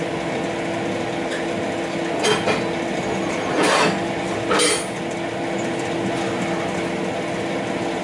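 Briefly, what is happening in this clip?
Occasional sharp metallic clinks and clanks, spread irregularly, as metal hand tools and parts are handled, over a steady low hum.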